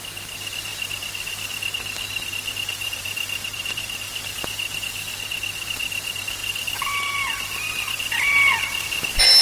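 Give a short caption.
Telephone ringing.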